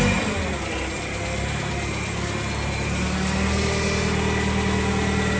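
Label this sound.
forklift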